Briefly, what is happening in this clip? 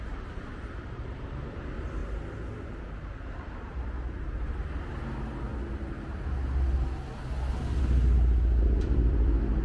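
City street traffic: motor vehicles passing.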